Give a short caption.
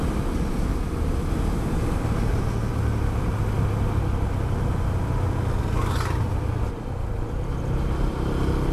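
Single-cylinder engine of a TVS Apache 200 motorcycle running steadily at road speed, with wind rumbling on the helmet-mounted microphone.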